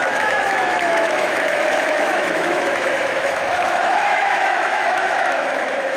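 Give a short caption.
Stadium crowd of football fans singing and cheering together, celebrating a goal.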